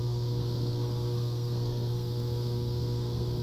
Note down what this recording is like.
Hum from sub-station and cicada along bike path. Some EMF crackle and distortion due to overhead power lines.